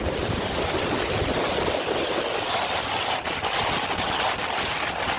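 Strong wind blowing steadily across an open beach, a continuous rushing hiss.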